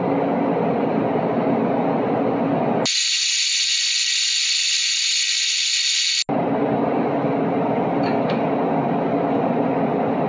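Steady workshop hum. About three seconds in, it gives way to a steady high hiss from welding on a cross-threaded exhaust bolt in a large diesel cylinder head; the hiss stops abruptly about three seconds later. A few faint clicks follow near the end.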